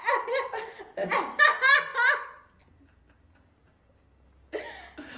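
Adults laughing heartily in several quick bursts that die away about two and a half seconds in. A short sound follows near the end.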